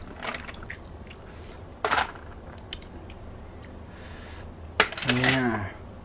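Blood cockle shells clicking and cracking as they are pried open by hand, a few sharp clicks spread out, the loudest about two and five seconds in. Just after five seconds a brief voice sound falls in pitch.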